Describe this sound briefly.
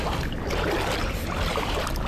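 Shallow seawater sloshing and splashing around the legs of a wading angler as he walks after a hooked fish, over a steady low rumble of wind on the microphone.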